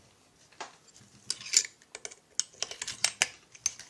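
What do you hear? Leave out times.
Sharp metallic clicks and clinks of hand tools working the cylinder base screws of an MS440-clone chainsaw as they are tightened down.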